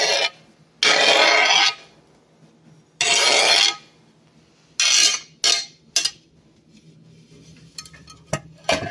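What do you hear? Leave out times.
Knife blade scraping across a glass cutting board, sweeping diced ham off it: three long scrapes.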